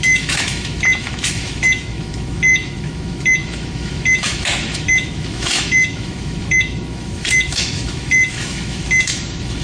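A cardiac monitor-defibrillator beeping evenly, a short high beep nearly twice a second, over a steady low hum. Irregular clicks and rustles come from the electrode pads and their backing being handled on the chest.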